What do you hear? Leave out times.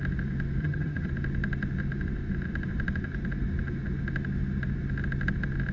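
Boeing 767-300ER heard from inside the cabin on final approach: the steady roar of the jet engines and rushing air.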